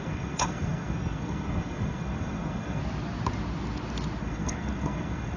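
Chopped fresh vegetable salad being mixed and tossed in a bowl, with soft wet squishing. There is one sharp click about half a second in and a couple of lighter clicks later, over a steady low hum.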